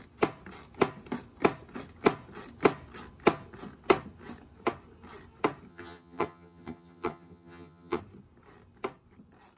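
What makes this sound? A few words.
clicking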